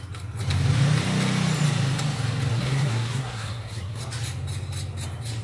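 A motor vehicle engine running with a steady low hum that swells and rises briefly about a second in. A run of light clicks follows in the second half.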